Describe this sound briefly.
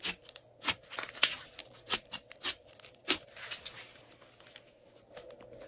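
Hands kneading, stretching and pressing a large mass of glossy slime: a continuous sticky crackling and clicking as it is pulled and squeezed.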